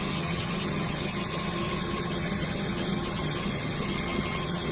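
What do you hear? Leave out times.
Wood-Mizer LT15 Wide bandsaw mill running steadily, its engine under load as the power-fed band blade saws lengthwise through a white oak log in one continuous pass.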